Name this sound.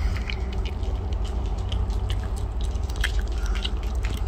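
dog chewing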